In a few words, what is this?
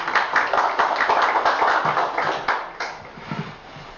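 applause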